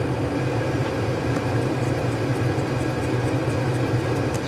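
Steady low hum of a forced-air furnace running, with a few faint light ticks from a small screwdriver working tiny screws into the knife handle.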